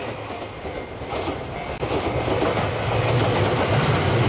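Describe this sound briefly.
Two JR West electric trains passing in turn.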